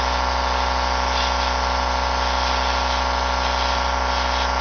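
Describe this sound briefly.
Airbrush spraying a clear coat onto a plastic model car body: a steady hiss that wavers slightly, over the steady low hum of a running motor.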